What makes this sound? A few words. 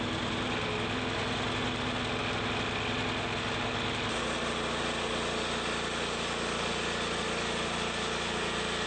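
bandsaw mill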